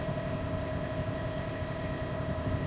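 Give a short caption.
Helicopter engine and rotor heard from inside the cabin in flight: a steady low drone with a constant high turbine whine over it.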